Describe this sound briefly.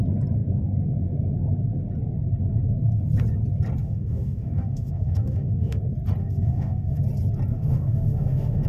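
Steady low rumble of a moving vehicle's engine and tyres, heard from inside the cabin.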